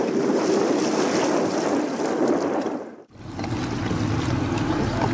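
Steady outdoor rush of wind on the microphone over moving floodwater. It breaks off briefly about three seconds in, then comes back deeper and more rumbling.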